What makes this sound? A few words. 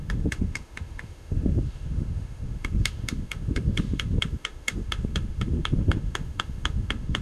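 tapping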